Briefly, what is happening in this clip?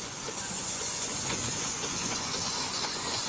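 Miniature live-steam locomotive, a replica Bulleid Merchant Navy Pacific, hissing steam as it hauls its passenger train towards and past the listener.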